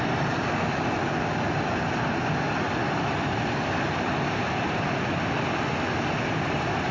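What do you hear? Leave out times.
CFM56-7 turbofan engines of a Boeing 737-900ER running at taxi power as the jet rolls by: a loud, steady jet rumble and roar.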